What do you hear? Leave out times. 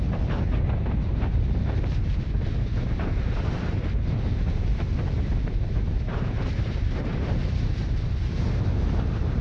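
Wind buffeting the microphone of a camera mounted on the outside of a moving 2003 Subaru Forester: a steady deep rumble with constant crackling gusts and no clear engine note.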